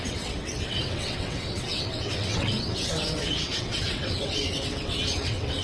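Caged budgerigars chattering with many short, high chirps overlapping, and a single knock about halfway through.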